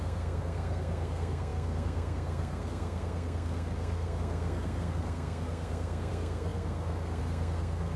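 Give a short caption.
Small wooden boat's engine running with a steady low drone, together with water and wind noise.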